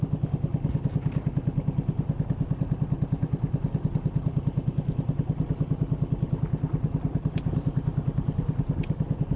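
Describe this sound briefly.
A small boat engine running steadily at slow trolling speed, with a fast, even chugging pulse.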